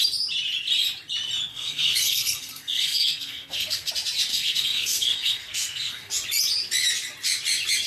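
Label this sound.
birds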